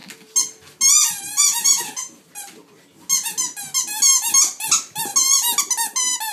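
A squeaky dog toy squeaked rapidly again and again as a Cardigan Welsh corgi chews on it, in quick runs of short squeaks; the squeaking starts about half a second in, pauses briefly, then resumes in a longer run.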